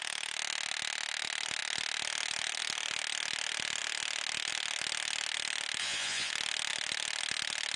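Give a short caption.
Milwaukee M18 FUEL 2867-20 1-inch cordless impact wrench hammering steadily on an already-tight, bottomed-out nut, which turns only about a sixteenth of a turn further.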